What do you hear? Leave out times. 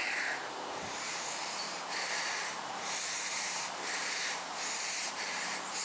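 A man breathing hard in quick, rhythmic huffs, acting out the panting of an exhausted runner.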